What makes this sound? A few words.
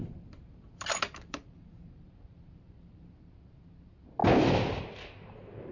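rifle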